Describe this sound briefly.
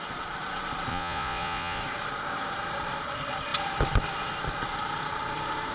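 Go-kart engine heard from the driver's seat while lapping at speed.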